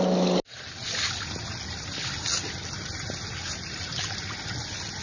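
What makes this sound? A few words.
flowing water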